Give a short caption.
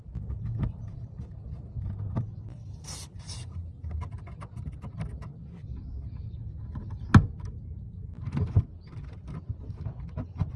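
Irregular small clicks, taps and knocks of a cassette deck's circuit board and plastic chassis being handled and fitted together.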